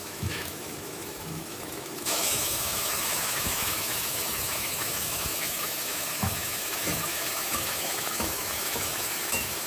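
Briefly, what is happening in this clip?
Chopped onions frying in oil in a stainless steel pan.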